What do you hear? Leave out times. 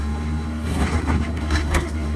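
A Crane Carrier garbage truck's diesel engine drives past.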